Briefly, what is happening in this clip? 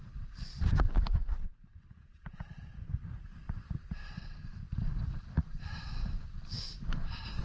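Continuous scraping of sliding over packed, groomed snow, mixed with wind rumbling on the microphone and many small clicks and chatter, during a fast descent.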